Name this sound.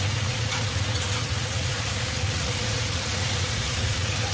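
stir-fry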